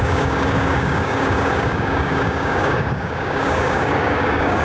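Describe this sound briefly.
Diesel engine of a Mack Granite log truck running to drive the hydraulics of its truck-mounted log loader while the boom and grapple are worked.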